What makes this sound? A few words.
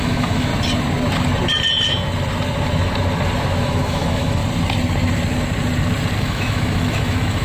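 engine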